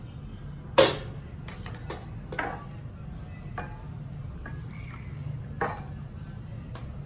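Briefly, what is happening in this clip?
Kitchen utensils clinking and knocking: about seven separate sharp clinks and taps.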